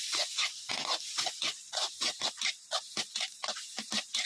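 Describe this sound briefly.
Stir-frying in a hot metal wok.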